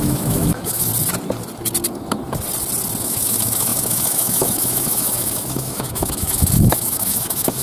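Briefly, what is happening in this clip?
Abrasive headlight-restoration pad rubbing over a plastic headlight lens, a soft scratchy hiss.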